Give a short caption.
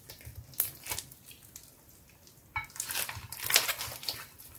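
Hands kneading, squeezing and stretching clear slime loaded with clay, glitter and foam beads: irregular wet crackling and popping in clusters as trapped air pockets burst.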